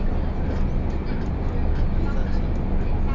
Huangpu District, Shanghai - Line 8 (Shanghai Metro)
From South Xizang Road Station to Laoximen station, Binaural recording, Zoom H6+ Soundman OKM II